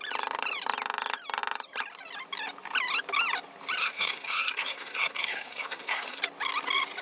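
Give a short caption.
Carving chisel pushed by hand through wood, giving scattered crackling cuts and many short, high squeaks.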